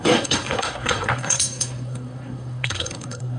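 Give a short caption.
Metal kitchen utensils clinking and clattering as they are picked up and handled on a wooden counter.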